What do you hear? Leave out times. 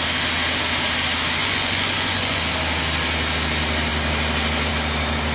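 Band sawmill running with its blade cutting lengthwise through a large log: a steady low motor hum under an even hiss of the blade in the wood.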